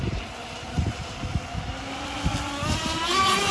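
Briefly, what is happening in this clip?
Flowmaster Mini CAT 920EP radio-controlled catamaran running.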